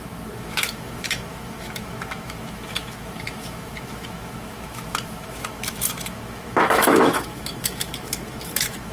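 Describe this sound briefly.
Ibanez DE7 delay pedal's metal enclosure and circuit board being handled and taken apart by hand: scattered clicks, taps and short metallic rattles.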